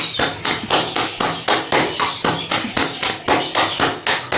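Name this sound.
dough slapping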